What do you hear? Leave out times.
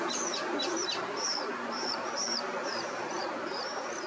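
Birds calling over a steady background hiss.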